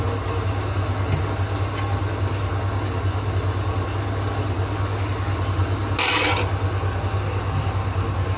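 Kitchenware clattering once, loud and short with a brief ring, about six seconds in, over a steady low hum.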